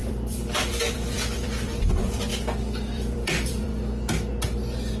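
A few scattered sharp clicks and knocks, the loudest about two and three and a half seconds in, from eggs being handled and their shells tapped and cracked over a saucepan. A steady low hum runs underneath.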